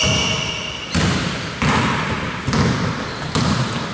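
Basketball being dribbled on the court, a bounce roughly every second, with a short high squeak right at the start.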